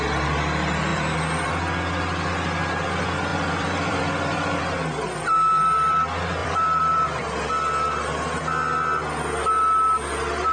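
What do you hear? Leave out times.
Large diesel wheel loader's engine running under load.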